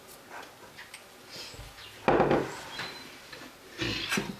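Kitchen handling noises of bowls and utensils on a stone worktop: a few faint clicks, one sharp knock with a short ring a little before halfway in, and more light clatter near the end as the bowls are reached for.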